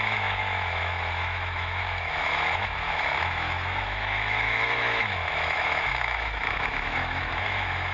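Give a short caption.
Yamaha YZ250F's 250 cc four-stroke single-cylinder engine running under load, its pitch rising and falling with the throttle, heard from on the bike.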